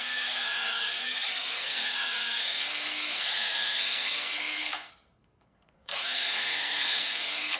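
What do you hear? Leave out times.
Cordless drill boring into a wooden bench stop in three bursts.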